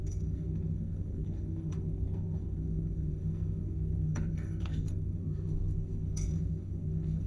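A few light clicks and clinks as a glass round-bottom flask of liquid is handled, over a steady low hum.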